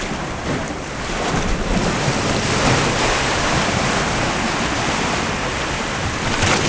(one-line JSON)
{"title": "龍蝦洞, Hsiao Liouciou Island - Chicken and waves", "date": "2014-11-01 15:52:00", "description": "Chicken sounds, On the coast, Sound of the waves\nZoom H6 XY", "latitude": "22.35", "longitude": "120.39", "altitude": "6", "timezone": "Asia/Taipei"}